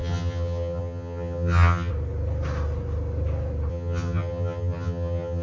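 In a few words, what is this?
kitchen clatter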